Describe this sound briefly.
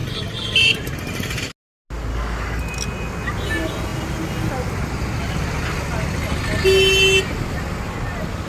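Street traffic with a steady rumble of engines.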